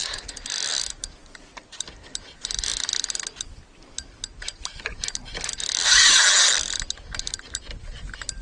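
Nautilus spinning reel wound in short bursts while playing a hooked carp, its gears whirring and clicking; the loudest spell of winding comes about five and a half seconds in.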